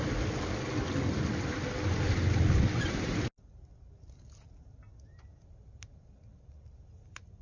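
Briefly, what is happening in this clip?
Small outboard motor running steadily on a boat under way, with wind and water noise.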